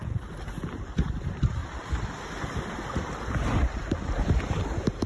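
Waves breaking and washing in the surf, with wind buffeting the microphone and scattered thumps.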